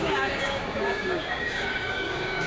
Men and women are quarrel, Traditional temple
Wanhua District, 貴陽街二段199號